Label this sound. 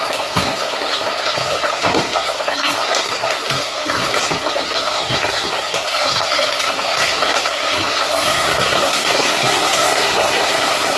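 frying oil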